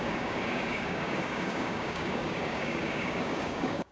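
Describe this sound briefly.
Diesel locomotive running under way, heard from inside the driver's cab.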